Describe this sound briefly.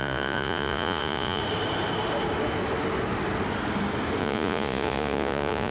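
A Siemens electric suburban train runs along the platform with a steady whine over its running noise.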